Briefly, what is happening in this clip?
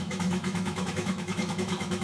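Turbocharged V8 engine in a Ford Cortina running steadily on its first start-up after being refitted into the chassis. The note stays even throughout.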